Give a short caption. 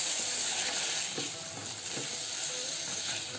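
Chopped onions and tomatoes sizzling in hot oil in a stainless steel pot, stirred with a slotted spatula that clicks and scrapes against the pot.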